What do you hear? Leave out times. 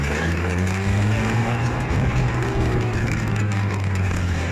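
Motorcycle engine running while riding at low speed, its pitch falling and rising several times with the throttle, over steady road and wind noise.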